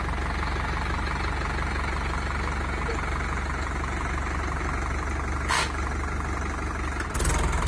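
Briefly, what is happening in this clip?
Indo Farm 3065 tractor's diesel engine running steadily at low revs as the tractor creeps along in first low gear.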